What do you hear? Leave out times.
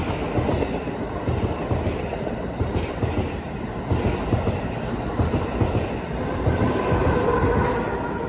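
Train rolling past on the track, its wheels clicking over rail joints, with thin high squeals from wheels on the rail.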